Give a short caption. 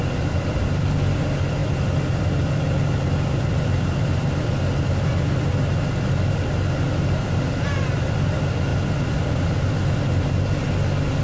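A steady low engine hum, even throughout, like a vehicle idling.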